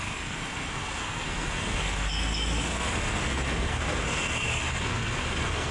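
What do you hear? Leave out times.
Steady road-traffic noise of passing cars and trucks.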